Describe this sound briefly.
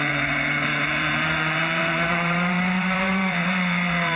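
Yamaha YZ85 two-stroke single in a Honda RS125 road racer running hard on track.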